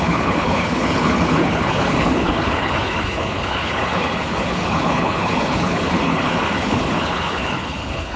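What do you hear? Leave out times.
Seibu 30000 series electric commuter train passing close by.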